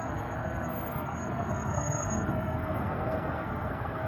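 Toyota pickup truck's engine running steadily at low speed as it reverses a small trailer down a concrete boat ramp.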